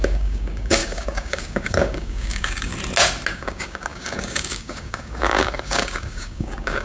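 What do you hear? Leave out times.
Cardboard-and-plastic blister pack of a Hot Wheels diecast car being torn open by hand, the plastic crinkling, with irregular crackles and sharp snaps.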